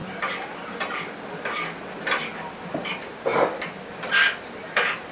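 Cutlery clinking and tapping on plates and glasses at a dinner table: a scatter of short, irregular clicks.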